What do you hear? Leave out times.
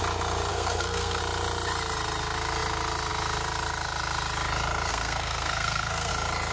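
Engine of a KisanKraft 350D mini power tiller running steadily under load as its rotary tines churn through soil.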